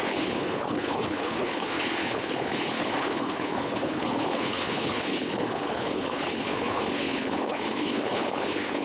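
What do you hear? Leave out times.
Honda 250EX ATV's single-cylinder four-stroke engine running steadily under way on a dirt trail, with a few brief knocks and rattles.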